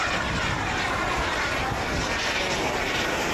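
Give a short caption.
Jet engine of a radio-controlled F-15 Eagle model aircraft running steadily as it flies past overhead, its pitch sweeping up and down as the model banks and passes.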